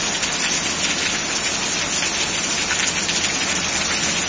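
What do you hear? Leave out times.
Heavy rain falling steadily on leafy trees: an even hiss with a fine patter of drops.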